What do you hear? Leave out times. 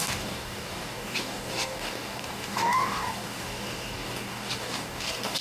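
Kitten climbing the wire walls of a pet cage and dropping down, rattling the wire in short clattery bursts.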